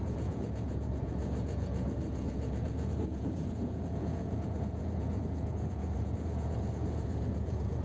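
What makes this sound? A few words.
diesel locomotive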